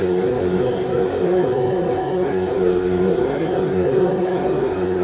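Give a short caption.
Lake amphibian's pusher piston engine and propeller running at a steady setting, heard inside the cabin as a constant, even drone.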